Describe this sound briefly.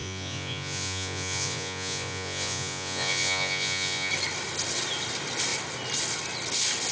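Two cats play-fighting on a carpet: a run of scuffling, scratching and rustling as paws, claws and bodies rub against the carpet and a blanket, coming in uneven bursts.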